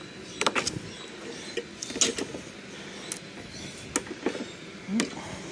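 Hand wire cutters snipping through a refrigerator's copper refrigerant lines and wiring, with a handful of sharp, irregularly spaced clicks and snaps and a short squeak about four and a half seconds in.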